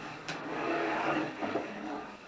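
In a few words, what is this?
furniture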